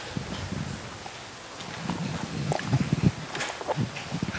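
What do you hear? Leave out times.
Footsteps on a hard floor.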